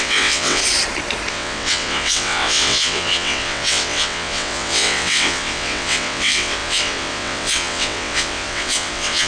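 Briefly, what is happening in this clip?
Eating at the table: a metal spoon clicking and scraping against bowls and dishes, with chewing, heard as many sharp, irregular clicks.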